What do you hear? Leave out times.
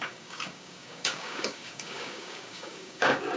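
Coloring markers being handled: a scattering of short plastic clicks and taps as caps are pulled off or snapped on and markers are set down on the desk.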